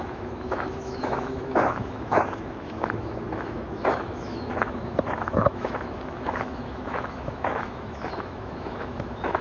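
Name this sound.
footsteps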